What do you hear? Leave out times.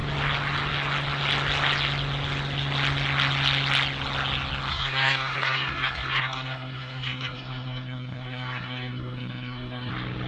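Supermarine Spitfire's Rolls-Royce Merlin V12 engine and propeller at takeoff power, a loud steady drone through the takeoff roll and lift-off.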